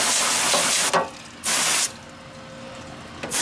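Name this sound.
pressure washer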